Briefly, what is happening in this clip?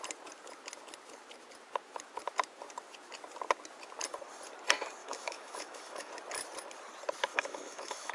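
Hands mixing and kneading sticky bread dough in a glass bowl: irregular wet squelches, slaps and small clicks against the glass.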